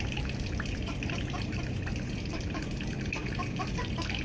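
Water dripping and trickling in many small, irregular drips over a steady low hiss, with one sharper drip a little past halfway.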